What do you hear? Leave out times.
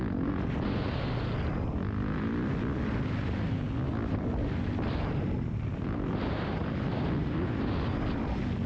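Off-road motorcycle engine revving up and down as the bike is ridden hard, its pitch rising and falling with the throttle.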